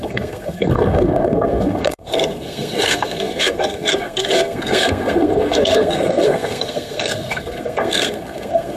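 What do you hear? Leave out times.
Underwater scuba breathing.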